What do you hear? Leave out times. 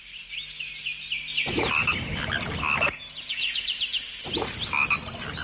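Frogs croaking.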